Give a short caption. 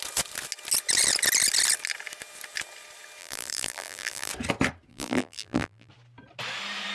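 Gloved hands handling an epoxy-coated knife handle: scattered clicks, taps and rustles as the scales and pins are handled and pressed together.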